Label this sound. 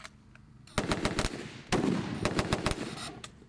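machine gun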